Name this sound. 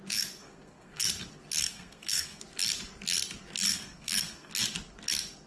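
ratchet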